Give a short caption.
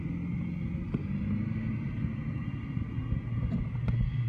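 Motorboat engine heard through the water as a low drone, its pitch stepping up and down a few times, with scattered sharp clicks.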